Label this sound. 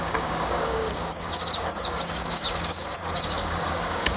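songbird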